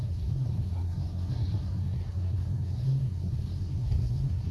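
Tow truck's engine running with a steady low rumble, heard from inside the dead car carried on its bed.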